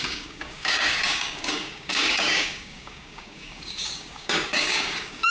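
Dishes and cutlery clattering and clinking in several short bursts, as when bowls, pots and spoons are handled.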